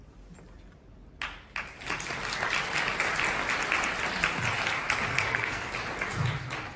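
Audience applauding. It starts suddenly about a second in and keeps going as dense, steady clapping.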